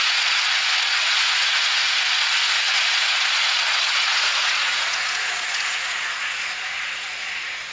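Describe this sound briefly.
Plastic wheelsets of a long HO scale train of covered hoppers rolling steadily over Atlas track and a double crossover turnout.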